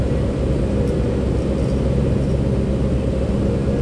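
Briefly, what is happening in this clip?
Steady low rumble, even in loudness, with faint humming tones that come and go.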